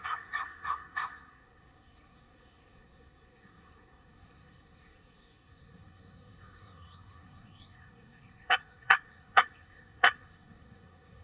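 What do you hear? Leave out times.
Turkey yelping.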